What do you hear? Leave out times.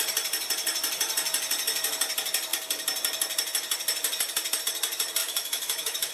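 Two metal spatulas clattering rapidly and evenly against a steel teppanyaki griddle as the chef chops and works the food, with a metallic ring.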